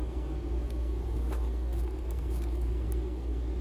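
Steady low rumble of store background noise, with a few faint crinkles and clicks as plastic-wrapped soap bars are handled.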